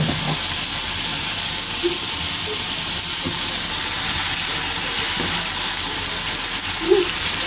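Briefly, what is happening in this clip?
Diced chicken breast with onion and green chilli sizzling steadily in oil in a karahi, stirred with a spatula with a few faint scrapes and knocks.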